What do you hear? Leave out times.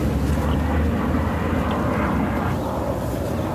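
Airplane passing overhead: a steady, even engine rumble.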